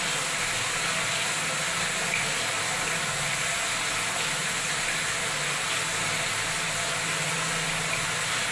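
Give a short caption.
Bathroom wall tap running at full flow, its jet plunging into a tiled water tank filled to the brim and churning the surface: a steady rushing, splashing hiss of pouring water.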